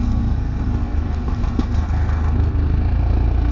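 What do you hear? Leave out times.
A stage 2 VW Golf Mk7 R's 2.0-litre turbocharged four-cylinder is started through a freshly fitted non-resonated, valved rear exhaust box.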